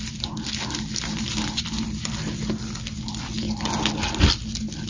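Foil trading-card pack wrappers crinkling and crackling as a stack of sealed packs is shuffled through and counted by hand, a quick run of small crackles.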